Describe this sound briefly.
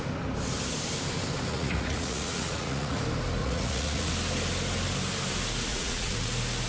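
Forklift engine running steadily, a low hum under a hiss of workshop noise.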